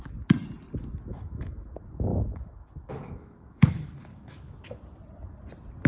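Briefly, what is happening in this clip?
A basketball bouncing on a hard outdoor court and striking the hoop during shooting practice: a string of sharp, irregular thuds and bangs, some much louder than others, over a steady low rumble.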